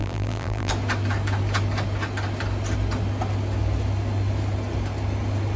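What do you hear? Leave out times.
Steady low hum with scattered small clicks and taps as a part is fitted by hand into an arcade machine's front panel.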